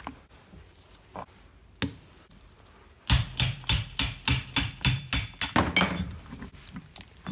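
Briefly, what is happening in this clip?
Hand tool knocking on the cast-iron apron of a South Bend lathe.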